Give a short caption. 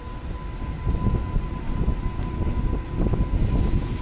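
EH500 electric freight locomotive pulling away and passing close.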